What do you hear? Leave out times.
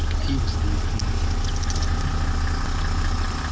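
Vehicle engine idling, a steady low rumble heard from inside the cabin, with faint voices murmuring a couple of times.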